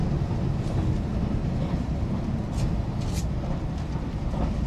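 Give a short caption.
Inside the cabin of a JR Shikoku 2000 series diesel railcar running at speed: a steady low rumble of the diesel engines and wheels on the rails.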